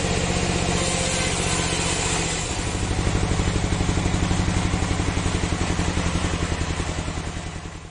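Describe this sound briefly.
Band sawmill running as its blade cuts through a kruing log, a steady loud machine drone with a low engine-like hum.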